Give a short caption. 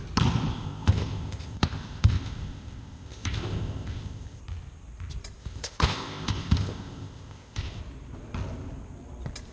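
Volleyballs being hit and bouncing on a sports hall floor: a string of sharp smacks at uneven intervals, each ringing on in the echoing hall.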